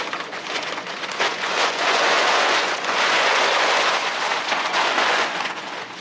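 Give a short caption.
Plastic packaging crinkling and rustling as a wetsuit is pulled out of its bag and unwrapped.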